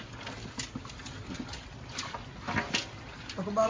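Cooked chicken pieces in masala tipped from a metal basin onto rice in a large biryani pot: soft wet patter with scattered light clicks and taps.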